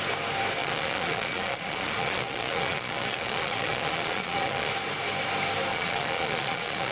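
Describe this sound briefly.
Water streaming from a glass vessel into a suspended glass bowl and splashing over into a stainless steel tank, over a steady machine hum with a few constant tones from the running flow-through ultrasonic (ultrasonic shower) setup.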